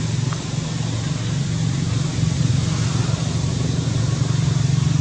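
An engine running steadily with a low, continuous hum, a little louder from about halfway through.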